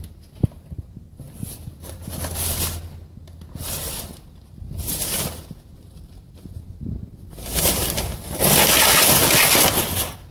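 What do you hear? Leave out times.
Crumpled newspaper rustling and crinkling in irregular bouts as a lop-eared rabbit digs and burrows through it in a cardboard box.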